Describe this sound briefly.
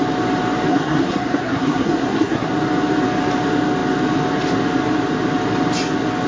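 Two-stroke outboard motor running steadily at a constant speed, with a few faint clicks over it.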